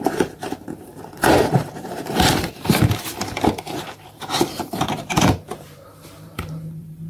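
Small paperboard box being opened by hand: irregular scraping, rustling and sharp paper snaps as the flaps are pulled open, loudest about one and a half and two and a half seconds in, then fainter handling of the card inside.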